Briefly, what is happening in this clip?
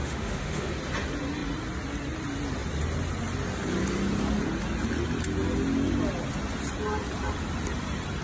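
Steady road-traffic rumble from passing cars, with faint indistinct voices in the background.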